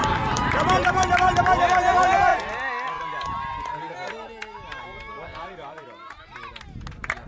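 Several people shouting long, drawn-out cries, loud for nearly three seconds. Fainter calls follow, with a few sharp clicks near the end.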